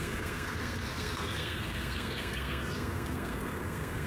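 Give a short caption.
A steady low background rumble with a few faint clicks.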